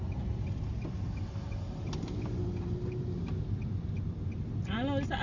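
Car cabin noise while driving, a steady low rumble of engine and road, with a faint quick ticking of the turn signal at about two or three ticks a second. A voice speaks briefly near the end.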